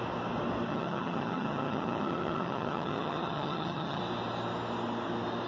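Electric multiple-unit commuter trains in a station: a steady hum and rolling noise from a train moving along the platform. About three seconds in, the sound shifts to a second electric train pulling in, with a higher hiss and a deeper steady hum.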